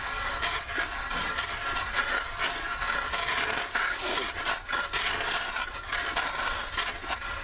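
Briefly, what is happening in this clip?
Hand-cranked ice auger grinding and scraping down through the ice, its blades shaving it into slush.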